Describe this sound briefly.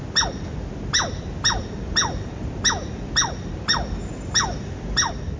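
A small animal calling.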